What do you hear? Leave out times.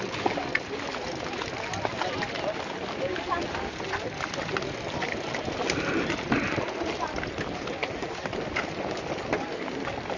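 Many young people's voices chattering at once in a walking group, with footsteps scuffing and crunching on a dirt and gravel path.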